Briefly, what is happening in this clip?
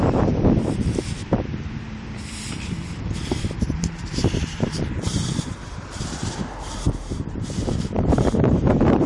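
Outdoor roadside noise.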